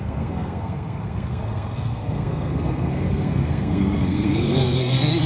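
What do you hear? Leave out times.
Honda CRF110 kids' dirt bike's small single-cylinder four-stroke engine revving as it rides the track.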